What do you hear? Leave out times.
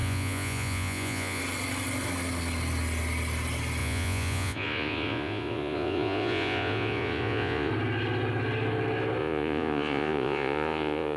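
Old aircraft piston engine running steadily.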